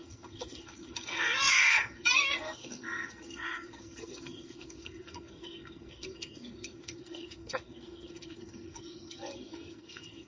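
House crows cawing: a loud, harsh caw about a second in, followed by a few shorter calls. After that there are only faint scattered ticks of beaks pecking at grain in a dish.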